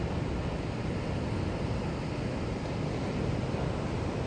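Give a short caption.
Ocean surf breaking and washing over a rocky shore, a continuous rushing roar of waves and foam.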